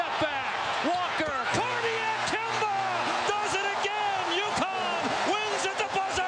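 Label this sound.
basketball game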